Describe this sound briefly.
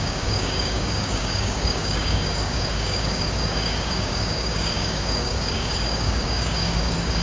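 Night insects calling.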